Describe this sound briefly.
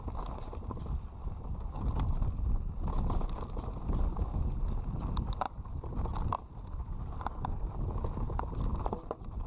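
Mountain bike descending a rough trail: a heavy low rumble of wind buffeting the microphone, with tyre noise and frequent clicks and rattles of the bike over rocks and roots.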